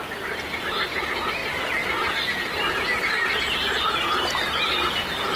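Wetland ambience of many birds chirping and calling over one another, with a denser, louder burst of chirping near the end.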